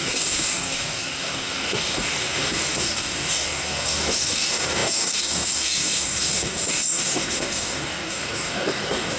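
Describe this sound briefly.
Passenger train coaches rolling past close by, their wheels knocking over rail joints in a fast, uneven clickety-clack over a steady running rumble.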